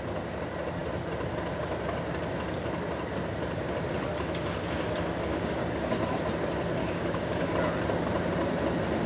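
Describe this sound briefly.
Class 37 diesel-electric locomotive's English Electric V12 engine running as the locomotive rolls slowly toward the listener, growing steadily louder as it draws near.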